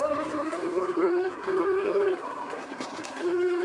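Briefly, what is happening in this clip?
Sur-Ron X electric dirt bike motor whining as it is ridden over rough dirt singletrack.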